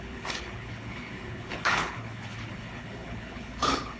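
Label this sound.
kitchen utensils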